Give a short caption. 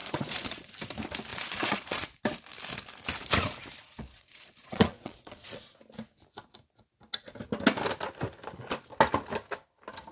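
Clear plastic shrink-wrap crinkling and tearing as it is peeled off a metal collector's tin, with a few sharp clicks from handling the tin.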